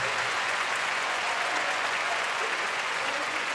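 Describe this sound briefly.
Large audience applauding steadily, with a few faint voices underneath.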